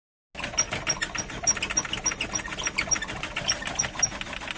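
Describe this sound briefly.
A car engine heard from inside the cabin, running with a rapid, even mechanical ticking over a low rumble.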